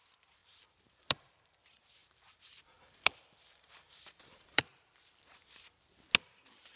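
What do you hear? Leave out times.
Axe chopping into an oak tree's exposed roots at ground level.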